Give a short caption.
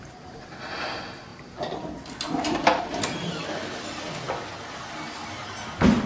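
Tap water running into a ceramic washbasin and splashing over hands.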